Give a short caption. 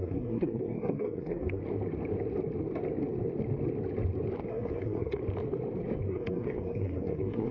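Steady, muffled underwater rumble heard through a camera's waterproof housing, with faint scattered clicks. Air bubbling out of the surface-fed diving helmets adds to it.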